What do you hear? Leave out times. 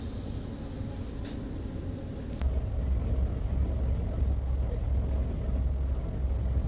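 Ferry's engine running with a steady low rumble, heard from the deck.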